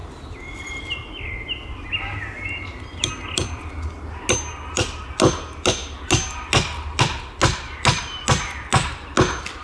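A steady run of sharp knocks from a tool striking wood, about two and a half a second, starting a few seconds in.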